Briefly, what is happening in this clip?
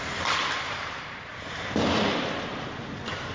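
Ice hockey play ringing through an indoor rink: a series of about six sharp cracks and thuds from sticks, puck and boards, each trailing off in echo.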